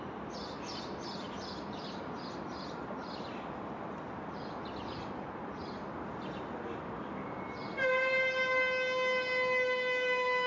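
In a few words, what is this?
train horn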